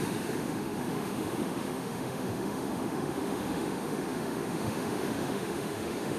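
Ocean surf breaking on a sandy beach: a steady, even rush of waves with no pauses or separate strokes.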